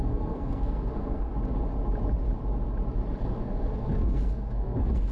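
A car driving, its engine and road noise a steady low rumble with a constant hum.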